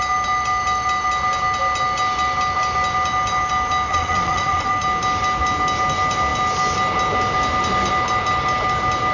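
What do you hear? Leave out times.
Railion electric freight train approaching and passing close by.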